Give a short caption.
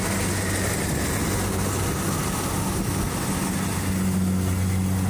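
Kubota DC-70 rice combine harvester's diesel engine running steadily under load while it cuts and threshes rice.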